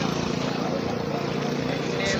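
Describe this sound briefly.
Rain-swollen river in flood rushing past, a steady rushing noise, with faint voices of people in the background.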